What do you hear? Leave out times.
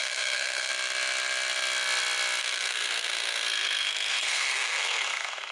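Rotary hammer set to hammer only, with an SDS Plus I-Wedge setting tool, driving a 1/4-inch tie-wire wedge anchor up into a pre-drilled hole in a concrete ceiling.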